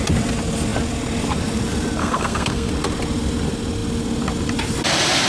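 Low, steady rumble of an idling vehicle heard from inside it, with a faint hum and a few light clicks; about five seconds in it cuts abruptly to the loud, even rush of water pouring over a mill-dam waterfall.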